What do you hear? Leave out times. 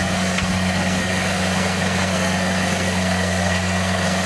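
Engine of a Cook's AC-36 hydraulic bandsaw mill running steadily, a constant low hum that grows slightly louder over the stretch.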